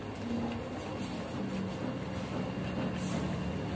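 Steady low hum and hiss around the stove as the menudo simmers in the wok, then a loud metal clank near the end as the ladle knocks against the wok.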